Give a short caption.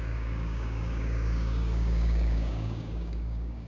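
Road traffic passing close by.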